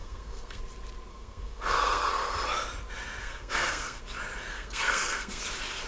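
A person gasping and breathing hard: a run of about five sharp, short breaths starting about one and a half seconds in.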